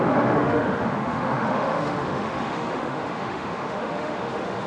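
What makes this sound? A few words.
engine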